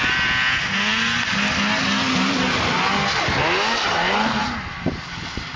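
Snowmobile engine revving up and easing off, its pitch rising and falling as it speeds along. It fades about four and a half seconds in, leaving uneven low rumbles.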